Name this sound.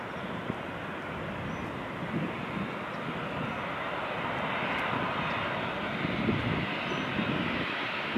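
jet airliner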